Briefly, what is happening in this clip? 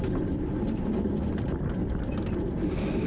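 Wind buffeting the microphone over water rushing along the hull of an Albin Vega sailboat heeled under sail, a loud steady rumbling hiss.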